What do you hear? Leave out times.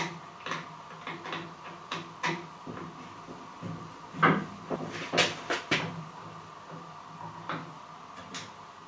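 Irregular clicks, knocks and light clatter of a hand tool and plastic and metal parts being handled while the loose handle on a pole chainsaw's shaft is tightened.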